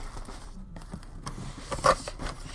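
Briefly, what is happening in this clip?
Cardboard shipping box being handled and opened.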